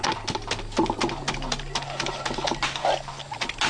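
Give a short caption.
Quick, irregular knocks and taps of a knife working watermelon flesh, chopping and mashing it so the juice runs out without a blender.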